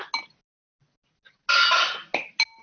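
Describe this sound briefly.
A metal spoon clinking against a glass bowl.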